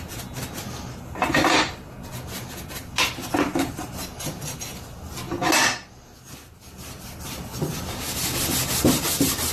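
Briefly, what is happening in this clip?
Green abrasive scouring pad scrubbing the aluminum turntable of a Delta compound miter saw in steady, rapid strokes.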